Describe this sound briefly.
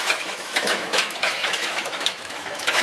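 Power strip automatic assembly machine running: a continuous, dense clatter of mechanical clicks and knocks as its mechanisms move and press the plastic socket housings.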